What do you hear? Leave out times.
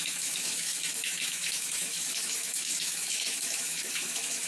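Bathtub faucet running a thin, steady stream of water into the tub.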